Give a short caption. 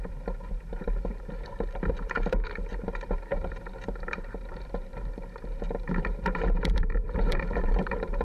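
Mountain bike ridden over a rough, rocky dirt trail, heard from a camera carried along on the ride: constant jolts, knocks and rattles from the bike and camera over the rocks, with tyre and wind noise.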